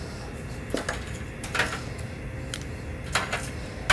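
Four short clinks of kitchen utensils against dishes, a second or so apart and loudest near the end, as fried shrimp are plated.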